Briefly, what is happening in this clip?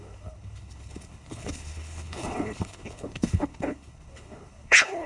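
Young puppies whining and yelping as they wrestle.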